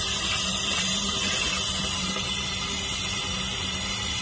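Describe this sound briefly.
A pump pressurising an RV's fresh-water lines hums steadily while air and water rush and sputter out of the open low-point drains, forcing the air and the last water out of the plumbing.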